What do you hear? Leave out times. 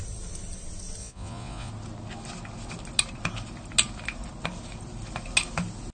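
Hands mixing maida flour and kneading soft dough in a stainless steel plate.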